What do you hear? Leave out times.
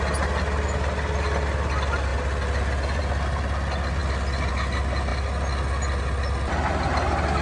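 Diesel engines of earthmoving machinery running steadily, a low drone with noisy clatter above it.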